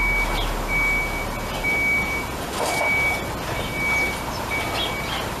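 A high, level-pitched beep repeating about once a second, each beep lasting about half a second, with a single brief rustle about two and a half seconds in.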